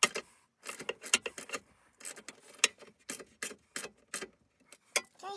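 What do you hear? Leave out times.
Hand socket ratchet clicking in quick runs as bolts are snugged down, fastening a steel console safe into the console.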